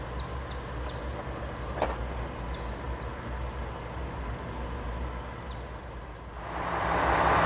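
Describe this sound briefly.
Outdoor street ambience.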